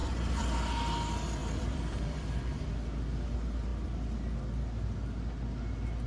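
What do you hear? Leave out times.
Road traffic heard from inside a stopped car's cabin: a steady low engine hum.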